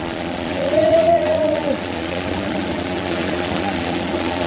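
Pontoon boat under way: its motor running steadily under the rush of water and wind. About a second in, a single drawn-out tone rises slightly and falls away over about a second.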